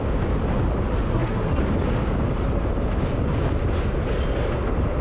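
Electric suburban local train running at speed: a steady rumble and rattle of wheels on the rails, heard from inside the coach.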